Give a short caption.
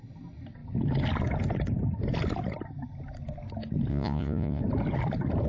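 Scuba diver breathing underwater through a regulator.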